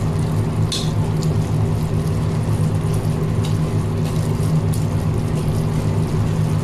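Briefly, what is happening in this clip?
A pot of taro leaves in coconut milk simmering steadily, bubbling over a constant low hum. A wooden spatula stirs the leaves, with a few light clicks.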